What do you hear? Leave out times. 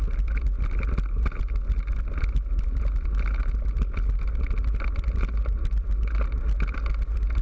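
Steady deep wind rumble on the microphone of a camera riding on a mountain bike, mixed with tyre noise and frequent small rattling knocks as the bike runs over a rough dirt and gravel track.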